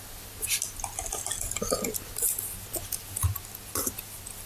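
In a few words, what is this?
keyboard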